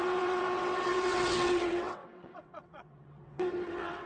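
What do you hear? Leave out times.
Supercar engine held at high, steady revs while spinning donuts, with tyre squeal.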